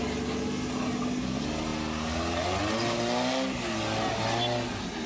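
Off-road rock crawler's engine revving under load while climbing a boulder ledge, its revs rising and falling repeatedly through the middle of the climb.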